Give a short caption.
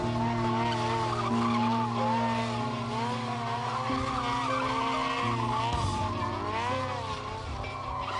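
Motorcycle tyre squealing through a long drifting skid.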